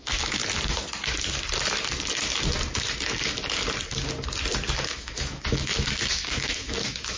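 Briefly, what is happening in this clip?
Plastic zip bag crinkling as gloved hands press and mash a peeled banana inside it, in uneven spells of crackling.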